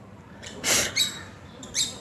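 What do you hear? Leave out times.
Birds chirping and calling, with a scatter of sharp knocks and clicks.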